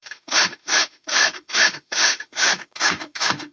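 Carrots being grated on the coarse side of a metal box grater: about nine even scraping strokes, a little more than two a second.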